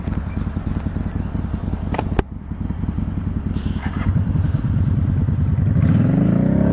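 Yamaha Drag Star 650's 649cc V-twin idling steadily, with a single sharp click about two and a half seconds in. Over the last few seconds a second engine grows louder and rises in pitch, then begins to fall away.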